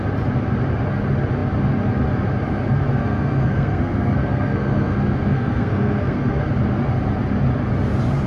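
KONE S MiniSpace traction lift car travelling upward: a steady low hum and rumble of the ride, with no breaks or changes.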